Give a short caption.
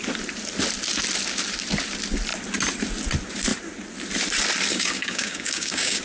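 Hands digging and scraping up wet clay at a riverbank, with footsteps crunching on dry soil and twigs.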